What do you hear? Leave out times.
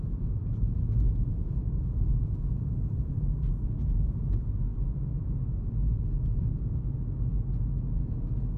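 Steady low rumble of tyre and road noise inside the cabin of a moving Toyota Auris Hybrid.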